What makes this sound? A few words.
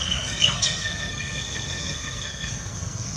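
animal calls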